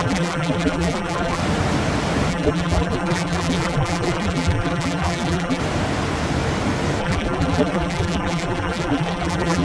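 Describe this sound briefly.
Steady rain: a dense, even hiss that does not let up.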